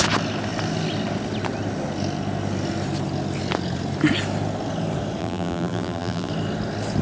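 Low steady background hum with a light noise haze, broken by a few faint clicks: one just after the start, two about four seconds in, and one near the end.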